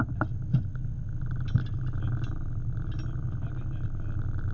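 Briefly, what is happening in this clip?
Boat engine running with a steady low rumble.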